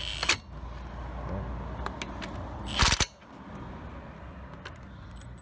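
Impact wrench doing up wheel bolts in short bursts: a brief burst just after the start, then a louder, longer hammering burst about two and a half seconds in.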